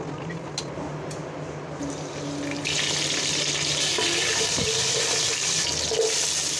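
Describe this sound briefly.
Cumin seeds and curry leaves sizzling in hot oil in a pot.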